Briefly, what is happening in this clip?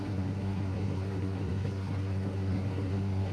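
Passenger speedboat's motor running loud and steady with a deep drone, under the rush of water and wind along the hull.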